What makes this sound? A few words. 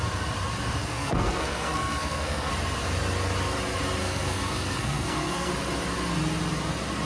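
car door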